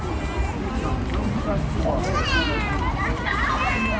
Bindermichl Tunnel, Linz, Austria - Younger kid playing, scoters, mums chatting. Nice evening atmos
Play area for younger kids. Much used in the evening on a beautiful day like this.
Oberösterreich, Österreich